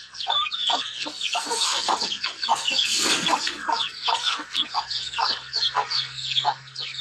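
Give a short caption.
Many young chicks peeping together: a dense, unbroken chorus of short, high, falling cheeps.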